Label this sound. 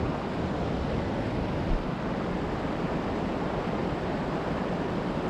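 stream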